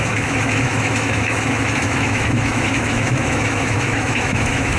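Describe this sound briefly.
Steady rain falling, with occasional sharp taps of drops striking.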